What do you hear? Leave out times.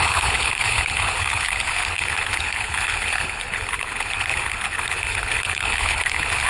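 Steady rush of water and wind past a kitesurf board riding choppy water, with scattered sharp ticks of spray and raindrops hitting the wet camera housing.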